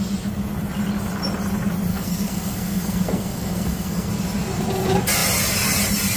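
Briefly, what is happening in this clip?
Steel wheels of a railway passenger carriage rolling slowly over the rails of a wooden trestle bridge, a steady low drone with squeaking from the wheels on the rail. Stretches of hiss come and go over it.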